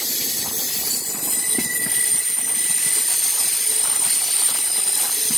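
Malgudi Express passenger train running along the track, heard from an open coach door: a steady rumble of wheels on rail. A thin, high wheel squeal sets in about half a second in and holds.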